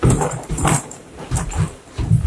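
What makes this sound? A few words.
thuds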